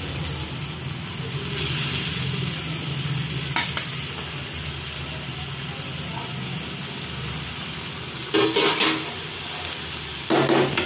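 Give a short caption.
Diced radish and its greens sizzling in hot oil in a metal kadhai.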